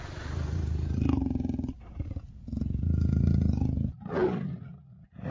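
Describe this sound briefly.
Lion roaring and growling: a series of deep, rough roars broken by short pauses.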